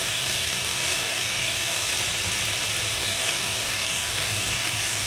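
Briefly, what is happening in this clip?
Sliced onion and smoked bacon sizzling steadily in olive oil in an enamelled pan.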